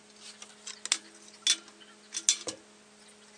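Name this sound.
metal clinks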